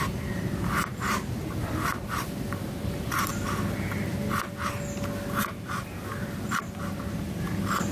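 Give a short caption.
Chef's knife dicing a carrot on a cutting board.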